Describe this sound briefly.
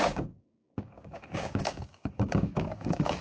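A cardboard toy box being handled and pulled open: irregular knocks, scrapes and crinkling of the packaging.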